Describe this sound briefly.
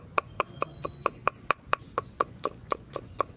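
Cleaver chopping garlic on a wooden chopping board.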